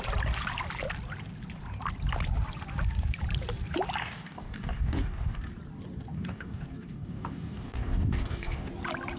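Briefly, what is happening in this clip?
Water lapping and trickling around a wooden fishing boat, with scattered knocks and clunks from its planks and gear being handled.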